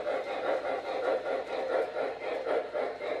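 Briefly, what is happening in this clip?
O-gauge model freight train, hauled by an MTH Rail King PRR M1a, running on three-rail track: a steady rolling rumble with many small clicks from the wheels on the rails.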